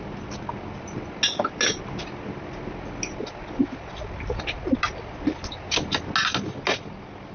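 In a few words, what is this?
cutlery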